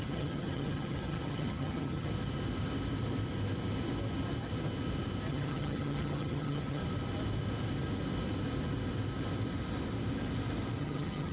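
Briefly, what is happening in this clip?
Steady cabin noise of a Boeing 737-800 on approach: the low hum of its CFM56-7B turbofan engines and rushing air, with a few thin steady tones on top.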